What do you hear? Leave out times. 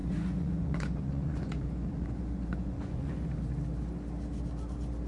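Steady low hum of a room, with soft rustling and a few faint clicks as hands rub and work through the fur of a dog's ear during ear cleaning.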